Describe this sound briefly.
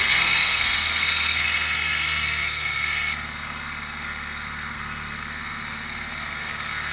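Single-engine Grob light aircraft's piston engine and propeller droning in the cockpit through an aerobatic manoeuvre.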